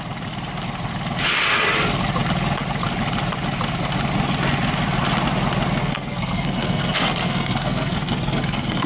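Small boat's outboard motor idling steadily, with a loud rushing hiss for about half a second near the start and a few sharp clicks scattered through.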